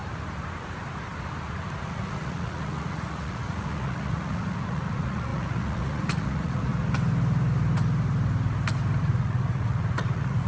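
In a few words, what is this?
rumble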